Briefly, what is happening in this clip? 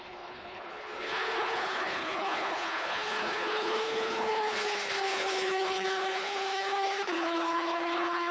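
Porsche 911 RSR race car's 4.0-litre flat-six running on open exhaust at racing speed.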